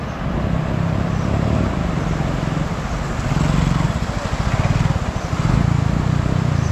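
A motor vehicle engine running, swelling louder a few times, over a steady rushing noise.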